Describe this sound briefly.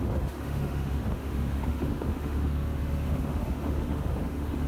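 ATV engine running steadily while riding a rough gravel forest track, heard from the rider's seat, with frequent knocks and rattles from the bumps.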